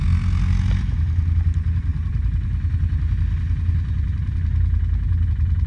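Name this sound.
ATV engine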